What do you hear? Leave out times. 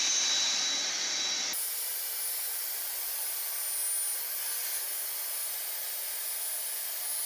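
Bestway Lay-Z-Spa pump unit's air blower running steadily, pushing air through a hose to inflate the spa's walls.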